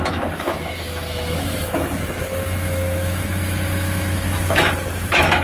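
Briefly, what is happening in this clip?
Komatsu PC210 excavator's diesel engine running steadily under load as the bucket digs, with short bursts of clattering and scraping soil several times.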